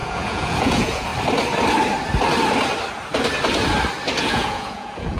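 Kintetsu electric commuter train passing close by, its wheels clattering over the rail joints in a series of sharp knocks over a steady running rumble.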